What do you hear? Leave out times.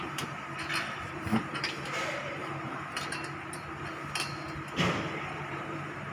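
Steel parts of a folding sit-up bench clinking and knocking as they are handled, with the long adjustment pin pushed through the holes of the backrest bar: a dozen or so scattered sharp metal clicks over a steady low hum.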